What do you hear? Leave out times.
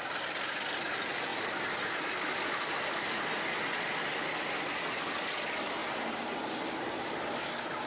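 MLW MX-627 diesel-electric locomotive approaching and passing close by.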